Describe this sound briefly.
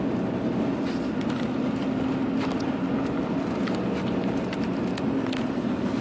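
A car pulling away from a stop and accelerating, heard from inside its cabin.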